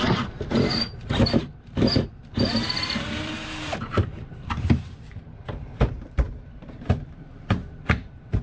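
Irregular knocks, clunks and scraping as a heavy RV refrigerator is worked loose and slid out of its wall cabinet, with a longer squealing scrape about two and a half seconds in.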